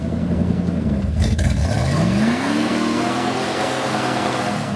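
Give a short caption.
Engine of a lifted 4x4 SUV revved hard again and again while the vehicle is stuck in deep mud, its pitch climbing and falling several times.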